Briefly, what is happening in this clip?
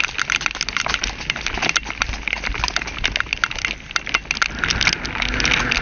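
A horse cantering, heard from the rider's helmet camera: wind buffeting the microphone over hoofbeats, with dense pattering of rain on the camera.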